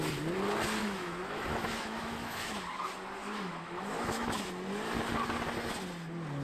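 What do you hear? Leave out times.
Turbocharged Mazda Miata drifting: the engine revs rise and fall again and again as the throttle is worked, over the squeal and scrub of sliding tires.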